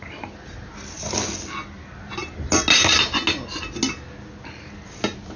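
Stainless steel dishes clattering: a soft scrape, then a cluster of loud metal clinks about two and a half seconds in as a steel bowl and spoon knock against a steel plate. A few lighter clinks follow.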